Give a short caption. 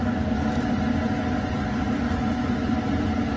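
Steady hum of a fan or small motor: several steady tones over a low rumble that does not change.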